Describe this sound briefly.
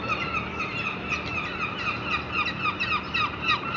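Gulls calling.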